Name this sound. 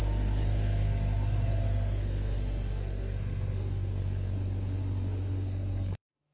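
loader engine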